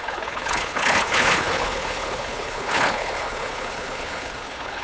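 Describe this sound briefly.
Fiat 55-66 DT tractor's diesel engine running steadily at idle.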